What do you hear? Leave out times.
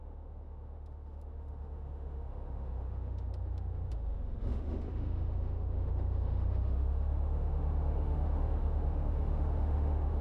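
Robin DR400 light aircraft's four-cylinder piston engine running at low power, heard inside the cockpit while taxiing.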